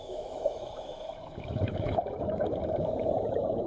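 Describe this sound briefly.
Turbulent waterfall water churning and gurgling, heard underwater through the camera's housing.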